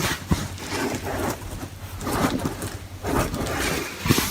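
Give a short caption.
A hand pressing and patting a flocked vinyl air mattress that is not yet fully inflated, giving faint, irregular soft rustles and muffled thuds.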